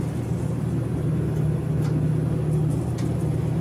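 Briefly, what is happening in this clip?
Steady low hum from the running machinery of an open soda vending machine, with a few faint clicks.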